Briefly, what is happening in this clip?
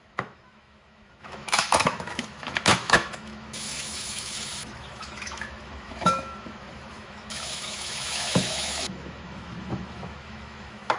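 Kitchen handling sounds: containers and a glass bowl knocking and clinking on a countertop, with many sharp knocks.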